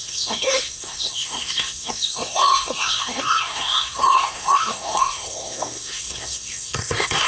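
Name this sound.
chicken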